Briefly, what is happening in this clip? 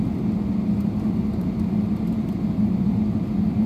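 Jet airliner taxiing, heard from inside the passenger cabin: a steady low drone of the engines and cabin noise.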